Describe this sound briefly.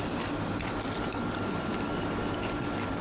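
A person eating a chocolate-and-cream dessert from a large glass goblet: a few short knocks, gulps and chewing sounds.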